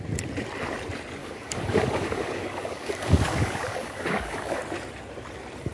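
Wind buffeting the microphone over small sea waves washing against shoreline rocks, with a few sharp clicks and a low knock about three seconds in from handling the rod and phone.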